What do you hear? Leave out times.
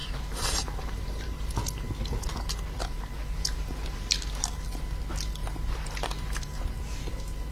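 Close-miked biting and chewing of spicy braised fish.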